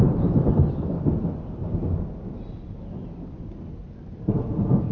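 Low rumbling that swells right at the start, fades away over a couple of seconds, and swells again about four seconds in.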